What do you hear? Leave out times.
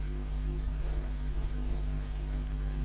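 Steady electrical mains hum with a buzzy stack of overtones, picked up on the recording line.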